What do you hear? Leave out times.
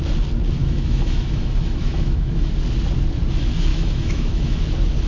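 Steady road and engine rumble inside a car driving through heavy rain, with rain on the windshield and the wipers going.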